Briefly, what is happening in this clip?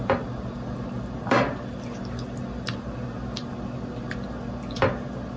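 A metal ladle and pan knocking lightly against a plate as thick, starch-thickened sauce is spooned onto rice, with soft wet plops of the sauce. Four short knocks.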